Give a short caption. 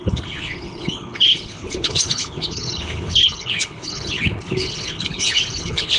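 Budgerigars chirping: a dense, continuous stream of short high chirps and chatter.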